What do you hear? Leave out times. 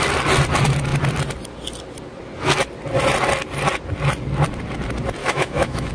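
Small neodymium magnet balls clicking and rattling against one another as clumps of them are pulled apart and pressed onto a large sculpture of magnet balls. They come in spells of rapid fine clicks with short lulls between.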